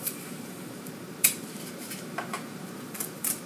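Clear sticky tape being pulled off a small roll and torn: a few faint crackles and clicks, with one sharper snap about a second in.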